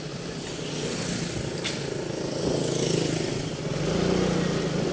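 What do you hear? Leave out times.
A small engine running steadily.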